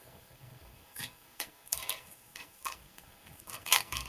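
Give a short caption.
Toy packaging being pulled and worked at by hand, rustling and crinkling, with scattered small clicks.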